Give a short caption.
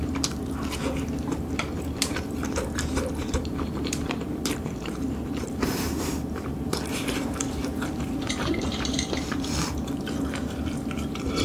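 Close-miked chewing of marinated grilled duck ribs, with many small wet mouth clicks and smacks over a steady low hum.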